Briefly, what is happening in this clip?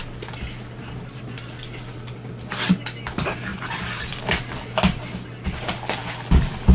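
Foil wrappers of 2020 Bowman Draft baseball card packs crinkling and tearing as a cardboard box is opened and the cards handled.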